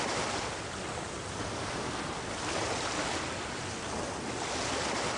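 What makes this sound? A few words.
ocean waves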